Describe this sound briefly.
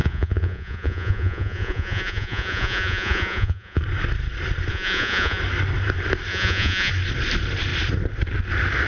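A ski running over snow, heard through a camera mounted on the ski itself: a steady, loud rumble and hiss of the ski base and edges on the snow, full of small irregular crackles.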